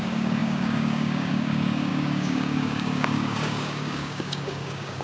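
A motor engine running steadily with a low hum that swells about half a second in and fades near the end, with a few faint clicks.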